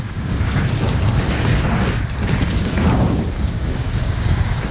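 Wind rumbling on the microphone of a skier moving fast downhill, with the hiss and scrape of skis carving on groomed snow that swells with each turn, about once a second.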